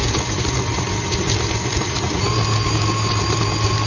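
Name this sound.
stand mixer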